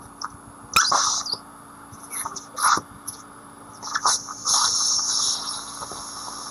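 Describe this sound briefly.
Dental surgical suction slurping fluid and blood from a fresh extraction socket during implant site drilling, in four short hissing bursts with a faint steady equipment hum beneath.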